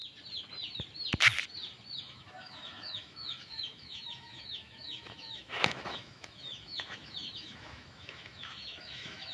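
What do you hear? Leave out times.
Small birds chirping.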